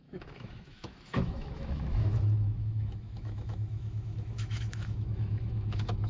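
Fox-body Ford Mustang's engine starting about a second in, then settling into a steady, even idle with a low rumble.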